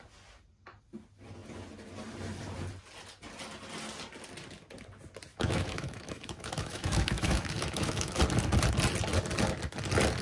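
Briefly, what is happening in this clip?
Handling noise from a fabric carry bag and plastic-wrapped CPAP tubing being moved about, rustling and crinkling.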